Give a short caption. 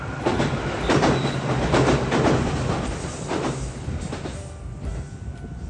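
Electric passenger train crossing a steel girder railway bridge overhead, its wheels clacking over the rail joints.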